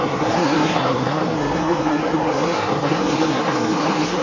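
Steady drone of an engine running nearby, unchanging in pitch, with splashing from swimmers wading and running through shallow water in the second half.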